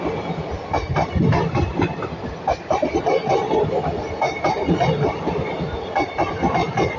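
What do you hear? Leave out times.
Coaches of a long-distance express passenger train passing close by at speed. Their wheels make a fast, continuous run of clicks and knocks over the rail joints, over a steady rushing rumble.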